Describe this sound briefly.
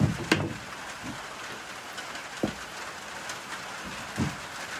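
Steady rain hiss, broken by several dull knocks and thuds.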